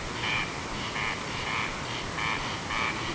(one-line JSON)
{"title": "crex crex and evening silence, Rasina", "date": "2010-06-28 00:12:00", "description": "phasing crex crex calls in the field", "latitude": "58.22", "longitude": "27.20", "altitude": "38", "timezone": "Europe/Tallinn"}